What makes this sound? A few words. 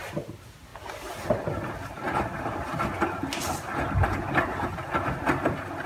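motor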